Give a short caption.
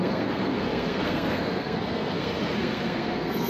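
Freight train of flat wagons loaded with concrete sleepers rolling past behind a Colas Class 66 diesel locomotive.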